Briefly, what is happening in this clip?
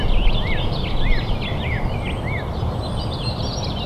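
Many small birds chirping and chattering together in a dense, busy chorus.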